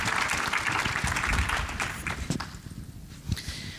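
Audience applause, a dense patter of claps that thins out and fades about two and a half seconds in, with footsteps on the stage.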